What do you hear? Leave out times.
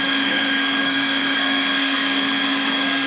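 Homemade central vacuum's two three-stage vacuum-motor turbines, connected in series, running with a steady whine over rushing air.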